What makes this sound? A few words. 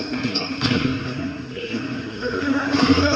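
basketball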